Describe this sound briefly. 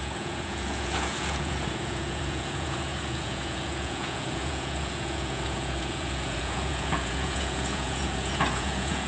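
Hitachi tracked excavator's diesel engine running steadily as the machine digs through mud, with a high thin whine that wavers up and down in pitch. A few sharp knocks stand out.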